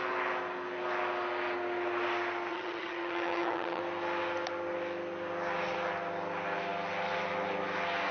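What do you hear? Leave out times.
Powered parachute's engine and propeller droning overhead on final approach. The drone holds steady while its pitch slowly falls.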